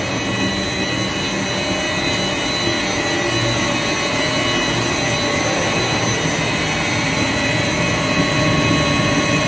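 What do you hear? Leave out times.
Blown film extrusion machine with its haul-off unit running in production.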